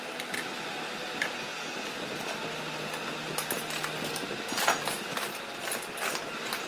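Small clicks and rustles from a copper-wound transformer bobbin and its insulating paper being handled, over steady background noise. The clicks come most thickly between about three and a half and six and a half seconds in.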